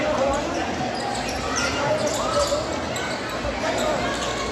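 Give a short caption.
Basketball being dribbled on a hardwood gym floor in a large, echoing hall, over a steady babble of crowd voices and shouts.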